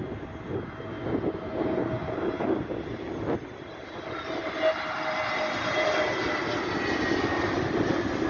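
Airbus A320neo jet airliner on final approach passing low overhead: the engine noise and whine build from about three and a half seconds in, with high tones falling slowly in pitch. Gusts of wind on the microphone run underneath.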